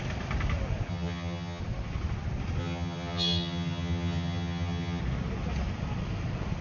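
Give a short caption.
Street traffic ambience: a steady low rumble of passing vehicles, with short vehicle-horn toots now and then.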